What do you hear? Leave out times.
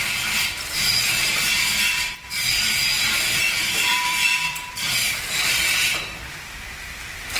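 Manual chain hoist being hauled by its hand chain: the steel chain rattles and clatters through the hoist with a ratcheting click, in spells broken by short pauses.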